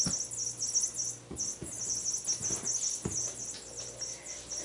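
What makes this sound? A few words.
insects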